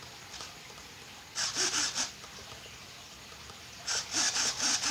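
Small RC servos buzzing in quick pulses as the transmitter stick is moved, driving the plane's ailerons back and forth. There are two spells of it: a short one about one and a half seconds in and a longer one from about four seconds in.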